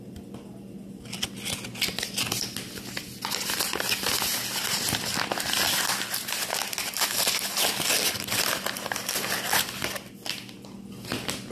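Paper wrapping being unfolded and crinkled by hand, a dense crackling that starts about a second in, pauses briefly near the end, and picks up again for a moment.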